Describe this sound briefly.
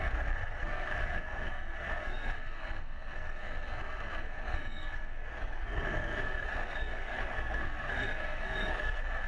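Steady in-flight cockpit noise of an F-16: continuous jet and airflow hiss with a steady whine, and a fainter whine that slowly glides up and down in pitch.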